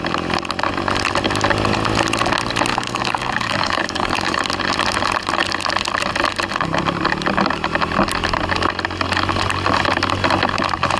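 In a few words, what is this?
rain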